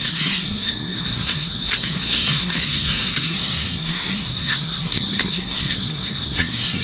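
Steady, high-pitched insect chirring, with scattered light clicks and rustles over it.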